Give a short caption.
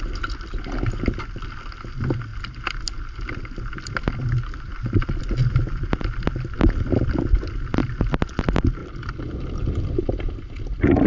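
Underwater sound picked up by an action camera in its waterproof housing: a steady low water rumble with scattered clicks and knocks and a faint steady high whine.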